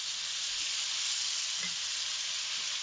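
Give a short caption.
Fenugreek leaves and tomato masala sizzling in hot mustard oil in a wok, stirred with a wooden spatula.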